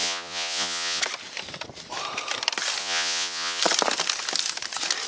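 Plastic bait packets and a cardboard box rustling and crinkling as a hand rummages through them, with many small scrapes and clicks.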